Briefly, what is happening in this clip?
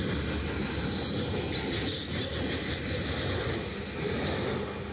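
Steel coal gondolas of a long Union Pacific coal train rolling past at a grade crossing: a loud, steady rumble of car wheels running over the rails.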